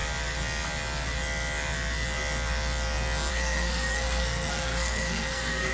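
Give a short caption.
A few sharp clicks.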